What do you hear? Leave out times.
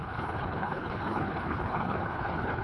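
Heavy vehicle engines running steadily: an even, unbroken engine and road noise with no distinct events.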